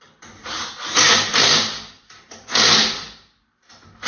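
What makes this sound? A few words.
ratchet wrench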